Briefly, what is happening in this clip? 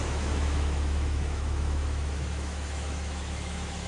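Heavy rain hissing over a steady, deep continuous rumble, with a few faint held tones above it.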